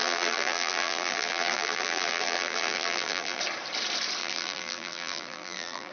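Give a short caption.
Manual flushometer valve flushing a Kohler Dexter 0.5-gallon-per-flush urinal.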